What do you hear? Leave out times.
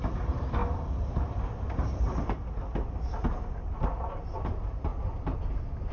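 A passenger train of vintage coaches hauled by Schools class steam locomotive No. 925 rolling past close by: a steady low rumble with a run of sharp clicks as the wheels cross the rail joints.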